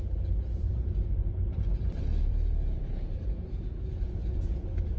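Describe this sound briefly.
VW Caddy van's engine and low road rumble, heard from inside the cab, as the van rolls slowly into a parking spot.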